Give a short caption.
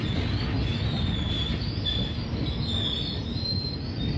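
Amtrak double-deck passenger train rolling past, a steady rumble of wheels on rail.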